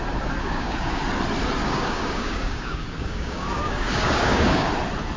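Small Mediterranean waves breaking and washing up the sand at the shoreline, with a louder wash about three and a half seconds in. Wind rumbles on the microphone.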